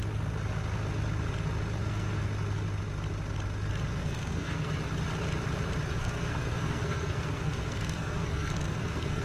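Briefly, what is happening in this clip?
Robin DR221 light aircraft's piston engine and propeller running steadily at low taxi power, heard from inside the cockpit. The low engine note shifts slightly a couple of times as the power changes.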